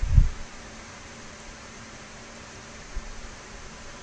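Electric room fan running on high: a steady hiss with a faint hum. A couple of soft low bumps come through, one just after the start and another about three seconds in.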